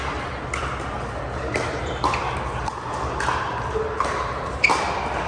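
Pickleball paddles striking a hard plastic ball: sharp pocks at irregular intervals, about seven, the loudest a little before the end, over a steady low hum.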